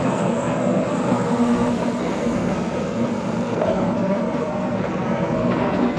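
Steady riding noise from a moving bicycle: tyres rolling on asphalt, with a low, even hum.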